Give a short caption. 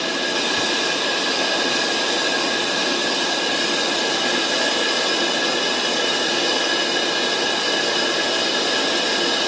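Steady hiss of steam from BR Standard Class 5 4-6-0 steam locomotive No 73082 Camelot standing at the platform, even and unbroken throughout.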